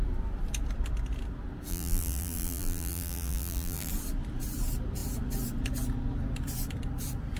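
Aerosol spray-paint can spraying through a stencil onto a plastic laundry cart. About two seconds in comes one long hiss lasting about two seconds, followed by a string of short sprays in quick succession, kept light to avoid runs.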